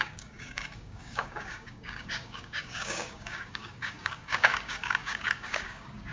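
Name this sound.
scissors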